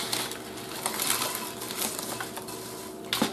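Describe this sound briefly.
Dry spaghetti sliding out of a tall jar into a plastic-lined crockpot: a faint rustling and crinkling of the stiff noodles against the plastic liner.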